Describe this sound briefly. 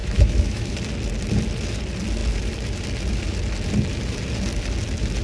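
Inside a Toyota Celsior's cabin while driving on wet pavement in rain: a steady low road rumble with the hiss of tyres on the wet surface and rain on the car, with small irregular knocks.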